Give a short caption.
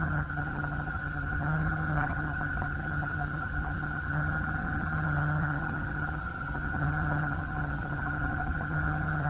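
Small electric motors of a radio-controlled boat run in short throttle bursts, each one rising and falling in pitch, over a steady high whine.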